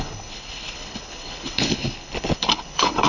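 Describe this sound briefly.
Small toy figures and mini furniture handled in a toy house.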